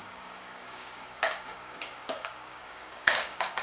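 Plastic clicks and knocks from handling a cut-off water-bottle funnel and plastic antifreeze bottles: one knock about one and a half seconds in, a few lighter clicks, then a quick run of clicks near the end.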